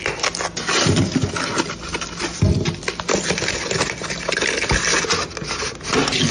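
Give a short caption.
A metal sink strainer and drain fittings clink, knock and rattle against a stainless-steel sink as they are handled.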